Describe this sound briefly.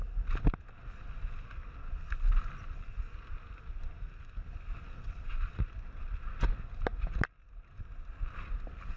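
Mountain bike clattering down a dirt singletrack at speed, with wind rushing over the camera microphone and sharp knocks as the bike hits bumps and roots.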